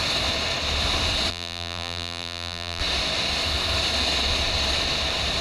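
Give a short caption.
Downhill skiing heard from a body-worn camera.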